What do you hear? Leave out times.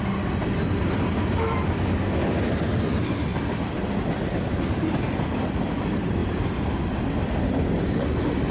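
Freight train rolling past: a steady rumble of steel wheels on rail with a clickety-clack over the rail joints.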